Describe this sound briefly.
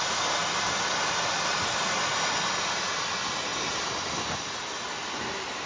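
Steam from the SR West Country Class locomotive 34027 Taw Valley.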